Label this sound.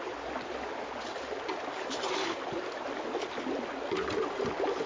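wood rasping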